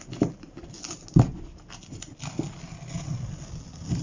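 Fingers picking at and peeling sticky paper framing tape off the edge of watercolour paper: faint, irregular scratches, crinkles and small clicks.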